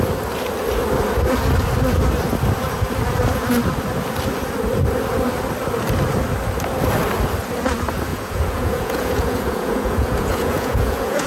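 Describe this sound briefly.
Honeybees buzzing in a steady hum around an open hive, with a few light clicks and knocks as wooden frames are handled.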